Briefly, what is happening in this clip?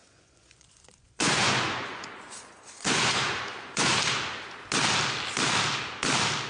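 An AR-15/M4-pattern 5.56 mm rifle firing about nine semi-automatic shots.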